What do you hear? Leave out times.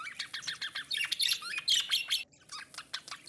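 Budgerigars chattering: a dense, unbroken stream of quick chirps, squawks and warbling.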